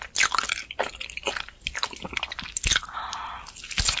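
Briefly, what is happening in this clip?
Close-miked chewing and biting of pizza: a steady stream of crackly, wet mouth clicks and crunches from the crust.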